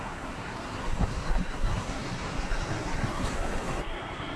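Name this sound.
jet engine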